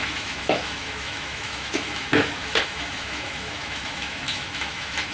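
Steady, faint hiss of a stainless-steel pot of beetroot heating in water on a gas stove, broken by a few sharp clicks.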